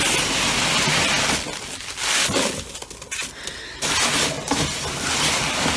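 Foam packing peanuts rustling and squeaking as hands dig through and scoop them out of a cardboard box, in several bouts separated by short pauses.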